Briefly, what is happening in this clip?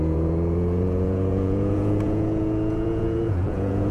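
Motorcycle engine pulling hard under acceleration.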